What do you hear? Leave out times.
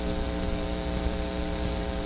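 Steady electrical mains hum with a stack of buzzing overtones and a layer of hiss, with a few faint ticks. This is the sound of a blank, unrecorded stretch of analog videotape playing back through the transfer equipment.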